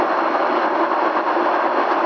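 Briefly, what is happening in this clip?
Steady cabin noise of a Boeing 737-800 jetliner in flight: a constant rush of airflow and engine noise heard from a window seat.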